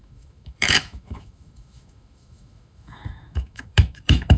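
Clicks and taps of rubber-stamping supplies being handled on a desk, including a clear acrylic stamp block being picked up. There is one sharp knock about a second in and a quick run of clicks and taps near the end.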